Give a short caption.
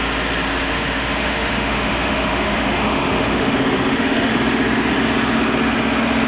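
Volvo D5E four-cylinder diesel engine of an EC210D excavator running steadily, with an even hum. It now runs without stalling, its failed fuel pressure sensor having been replaced.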